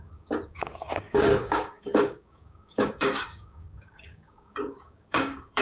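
Metal spoon scraping and clinking against a frying pan while stirring chicken pieces in thick masala: about a dozen short, irregular strokes with brief pauses between them.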